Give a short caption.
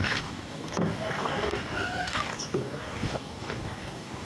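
Two long wooden paddles working a small boat: the blades splash and pull through the water in uneven strokes, with sharp knocks now and then as a paddle strikes the boat's side.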